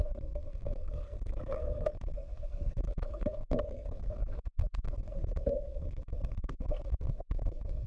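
Muffled underwater water noise picked up by a camera held below the surface while swimming: a constant low rumble with a steady droning note. The sound cuts out for an instant a few times.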